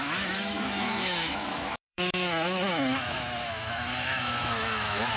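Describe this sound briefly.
Youth motocross dirt-bike engines revving, the pitch rising and falling again and again as riders open and close the throttle through turns and jumps.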